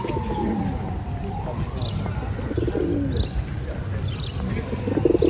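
Pigeons cooing twice, the louder coo near the end, with short high chirps of small birds recurring about once a second over a steady low rumble of town noise.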